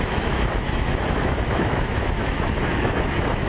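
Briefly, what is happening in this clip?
Racing kart engine running hard at race speed, heard from onboard with the rush of air around the kart.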